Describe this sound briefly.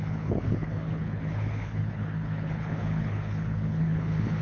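Outboard motor of an inflatable boat running at a steady speed, with water rushing along the hull and wind buffeting the microphone.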